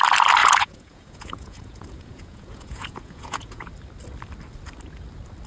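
Hand swishing water in a glass bowl, a splashy, crackly sound lasting about a second, then only faint soft wet sounds as crocheted swatches are pressed down into the soapy water to soak before blocking.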